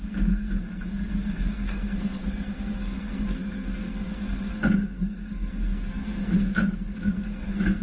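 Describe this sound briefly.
A fishing boat's engine running with a steady low drone and scattered knocks on deck.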